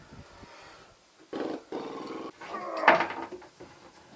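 A man's low, strained groans of effort as he stretches down into a boat's bilge: two drawn-out groans about a second each, starting about one and a half seconds in.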